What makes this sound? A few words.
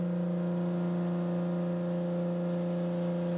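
car engine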